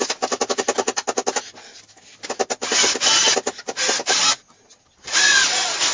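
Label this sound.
cordless drill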